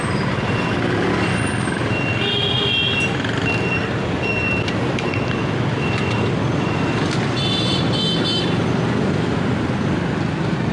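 Steady city street traffic, mostly passing motorbikes, with a few short high horn toots, a cluster of them about seven and a half seconds in. Light clicks sound here and there through it.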